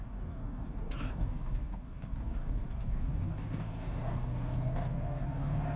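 Jeep heard from inside the cabin: a constant low rumble of engine and road. From about halfway in, a steady engine hum comes in over it and grows stronger.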